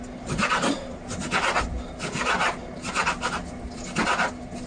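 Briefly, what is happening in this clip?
Kitchen knife slicing raw beef into strips on a wooden chopping board.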